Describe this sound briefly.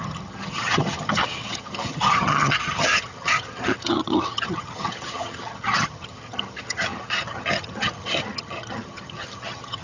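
A German Shepherd and a Staffordshire Bull Terrier play-fighting in a sand pit.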